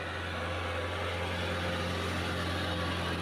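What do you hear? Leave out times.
Road traffic: motor vehicles driving past.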